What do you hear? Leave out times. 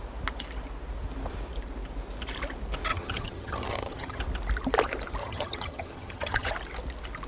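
Canoe paddle working the water.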